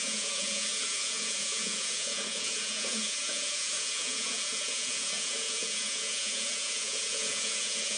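Water running steadily from a tap, an even rushing noise without a break.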